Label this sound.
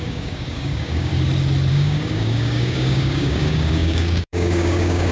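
chanting voice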